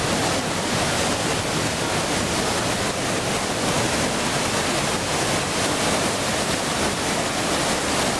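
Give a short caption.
Loud, steady rush of the Upper Düden Waterfall and its churning white water.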